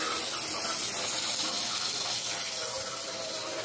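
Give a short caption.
Small electric motor of an OO-gauge model locomotive running steadily: an even whirring hiss with a faint wavering whine.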